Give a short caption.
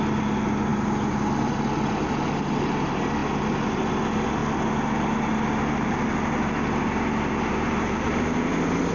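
Heavy diesel road machinery running steadily: the engine of a SANY motor grader working close by, together with a road roller compacting the gravel bed, a continuous low drone.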